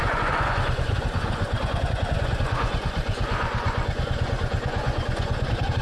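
Motorcycle engine running at low speed with an even, steady throb, easing off a little and picking up again near the end.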